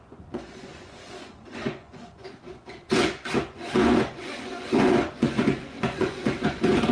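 Metal cavity-wall anchor bolts being clamped tight into the wall board with their hand setting key: a series of rough scraping, rasping strokes starting about two and a half seconds in.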